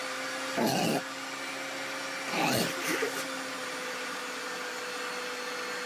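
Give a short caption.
Vacuum cleaner running steadily with a constant hum through its narrow nozzle.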